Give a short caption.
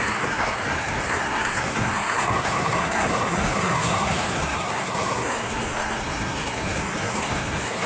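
A steady rushing hiss with a few faint clicks.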